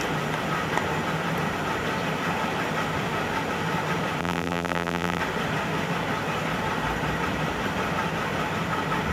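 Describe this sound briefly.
Steady background hum and hiss of a running machine, unchanging throughout.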